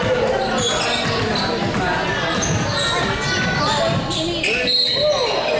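Basketball game sounds in an echoing gym: a ball bouncing on the hardwood court under overlapping shouts and voices, including a call of "let's go".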